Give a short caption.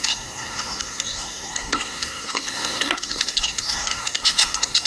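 A colony of weaver birds chattering at their nests.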